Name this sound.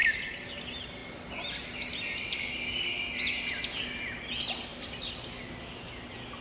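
bird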